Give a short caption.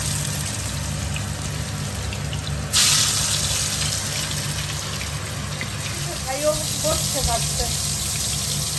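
Fish steaks and aubergine slices sizzling as they shallow-fry in oil.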